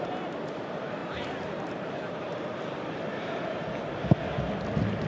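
Steady crowd noise from a football stadium, the murmur of a large crowd, growing slightly louder near the end. A single sharp knock sounds about four seconds in.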